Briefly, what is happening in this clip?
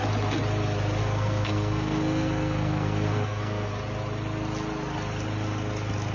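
Small yard-tool motors, such as a lawn mower or leaf blower, running steadily with a low, even drone.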